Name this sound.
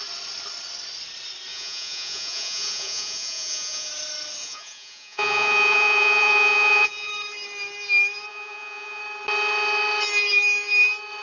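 circular saw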